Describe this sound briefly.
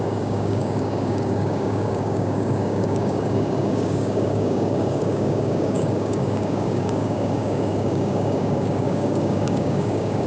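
Steady cabin noise of a CRJ-700 airliner in its climb after takeoff.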